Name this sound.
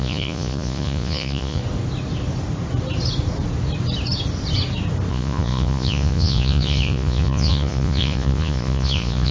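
chirping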